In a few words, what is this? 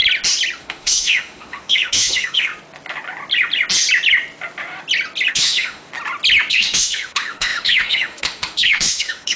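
budgerigar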